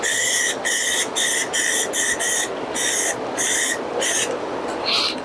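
Aerosol spray can of rust converter spraying in short bursts, about nine in quick succession, as the nozzle is pressed and released, with one shorter, louder burst near the end.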